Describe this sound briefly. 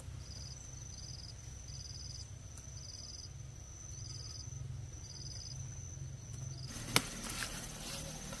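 Insects chirping in the vegetable garden.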